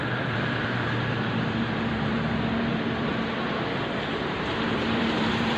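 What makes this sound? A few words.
background noise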